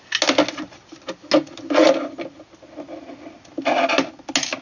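Hand tools working on electrical wire: a wire stripper and cutter clicking and snipping several times, with scraping and rubbing of the tools and wire in between, as the soldered tips are cut off the wire ends.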